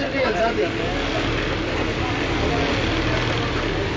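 Shop ambience: faint background voices in the first second, then a steady low hum with an even background hiss.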